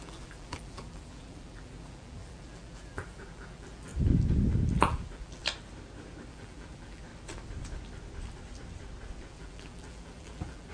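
Three-week-old puppies suckling at their mother, with faint scattered smacking clicks. A low, muffled huff lasting about a second comes a little over three and a half seconds in.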